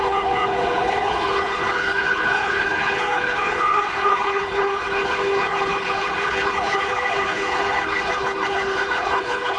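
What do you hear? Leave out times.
Many vehicle horns from a slow convoy of trucks, buses and cars, held on together as a continuous chorus of steady horn notes.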